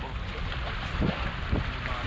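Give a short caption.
Wind buffeting the microphone on an exposed seawall: a loud, steady low rumble that swells and dips with the gusts.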